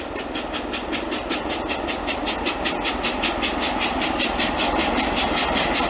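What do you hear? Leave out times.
Steam locomotive 6201 Princess Elizabeth, a four-cylinder LMS Princess Royal class Pacific, working hard at speed: a rapid, even beat of exhaust chuffs over the running of the train, growing steadily louder as it approaches.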